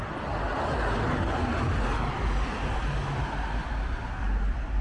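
Road traffic noise, a vehicle passing on the street with a steady, noisy rumble that swells a second or two in.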